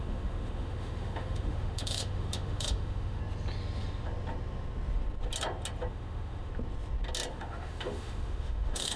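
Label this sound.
ratchet wrench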